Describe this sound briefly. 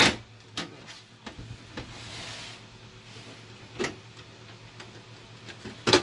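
Knocks and clunks from an HP Compaq Elite 8300 small-form-factor desktop case being handled and turned on a desk: several sharp knocks.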